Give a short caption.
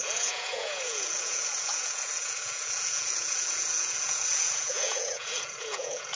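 Remote-controlled excavator's small motors and gearing whirring and whining as the boom lifts and the cab swings, the pitch rising and falling as each motion starts and stops.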